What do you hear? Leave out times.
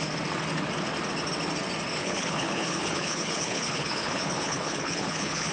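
H0-scale model railway wagons rolling past close by: a steady rolling rumble of metal wheels on the track with a high, wavering squeal over it.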